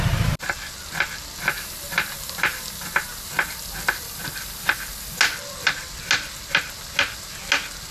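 Kitchen knife chopping cucumber on a wooden cutting board: sharp knocks of the blade striking the board, about two a second.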